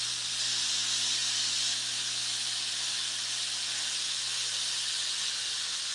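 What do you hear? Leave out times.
Steam hissing steadily from a standing 1930s steam locomotive, with a steady low hum underneath.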